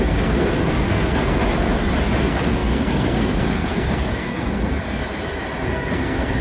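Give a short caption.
Union Pacific manifest freight train rolling past.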